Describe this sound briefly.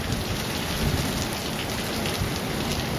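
Heavy rain pouring steadily onto wet paving, a dense even hiss of a downpour.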